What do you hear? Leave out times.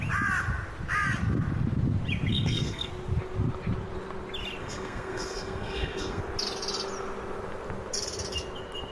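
Birds calling and chirping outdoors, many short repeated chirps overlapping.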